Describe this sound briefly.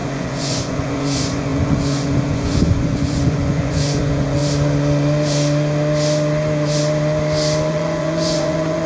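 An engine running steadily, its pitch rising slowly.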